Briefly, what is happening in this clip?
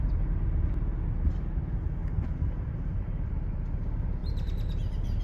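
Steady low rumble of a car driving slowly, with birds chirping outside.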